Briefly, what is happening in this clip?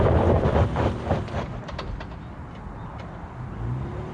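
Honda Ridgeline's 3.5-litre V6 running under load and revving up and down as the truck climbs a rough dirt slope. Two loud stretches of tyres crunching over loose dirt and stones.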